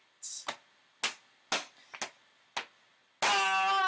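Six sharp knocks, roughly half a second apart, then a boy's loud held yell about three and a half seconds in.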